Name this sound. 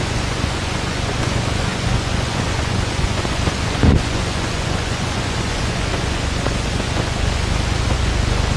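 siren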